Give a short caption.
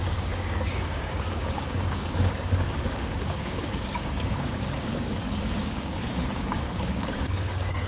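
Steady rush of flowing water.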